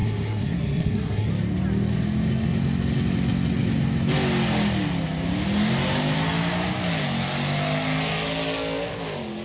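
A drag car's engine runs loud and steady at the starting line. About four seconds in it launches and accelerates down the strip, its pitch dropping and climbing again at each gear shift. It fades toward the end.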